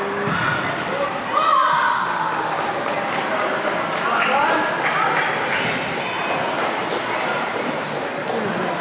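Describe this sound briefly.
Indoor futsal game in an echoing gym: voices calling out.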